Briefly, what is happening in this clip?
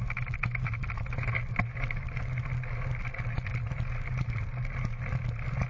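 Steady, muffled rolling rumble of a Scott 50 dualie mountain bike ridden at speed: tyre noise on the path mixed with wind on the bike-mounted action camera.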